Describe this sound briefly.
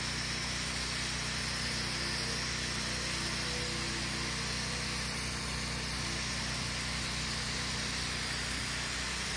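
Pressure washer's engine running steadily, with the hiss of the wand's high-pressure spray on vinyl siding.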